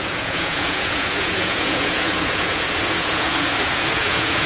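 Model trains running on the layout's track: a steady whirring, rolling noise with a faint wavering motor whine beneath it.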